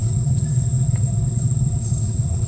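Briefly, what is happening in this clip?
A steady high-pitched insect drone over a steady low rumble, with a few faint clicks.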